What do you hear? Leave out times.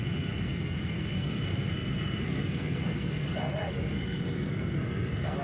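Steady jet engine and airflow noise inside the cabin of a Boeing 737 in flight, heard from a window seat beside the engine: a loud low rumble with a few steady high whining tones over it.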